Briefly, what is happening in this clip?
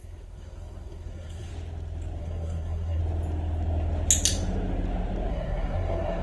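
Three sharp, single clicks of a dog-training clicker marking the dog's moves, among soft knocks and scuffles of the dog's paws in and around a fabric suitcase.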